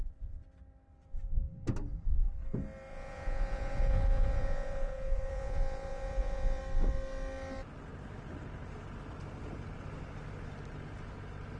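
Farm machinery engine running with a steady whine over a low rumble; about eight seconds in the sound changes abruptly to a steadier, even engine noise.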